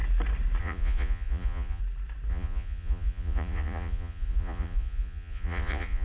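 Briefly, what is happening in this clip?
Vehicle pushing a red snow plow blade through snow: a steady low engine rumble with frequent clanks and knocks from the plow's lift chain and frame.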